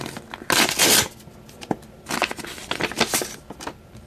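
A paper envelope being torn open by hand: one loud rip about a second in, then two shorter bursts of tearing and crinkling paper.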